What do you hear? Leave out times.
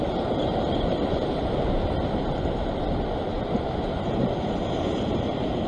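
Ocean surf surging and breaking against a rock ledge, a steady rush of water, with wind buffeting the microphone.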